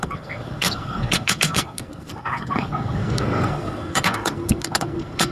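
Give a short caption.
Sharp metallic clicks and clinks of bolts and hand tools against a motorcycle engine's crankcase during reassembly, coming in scattered clusters with a few short rattling runs.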